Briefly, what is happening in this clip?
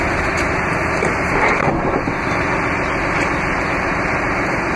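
Clicks and clunks of a 2017 Chrysler Pacifica's Stow 'n Go third-row seat being raised, as the head restraint and seat back latch into place.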